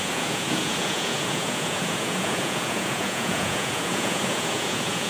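Waterfall rushing: a steady, unbroken hiss of falling water.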